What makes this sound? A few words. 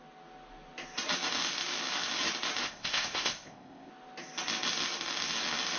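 welding arc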